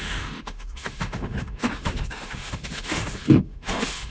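Scattered rustles and light knocks as a solar panel and a rough wooden beam are handled, with a brief vocal sound, a grunt or breath, about three and a half seconds in.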